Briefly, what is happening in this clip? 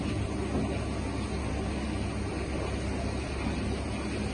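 Ship's engine and machinery running with a steady low rumble, mixed with wind noise on the microphone.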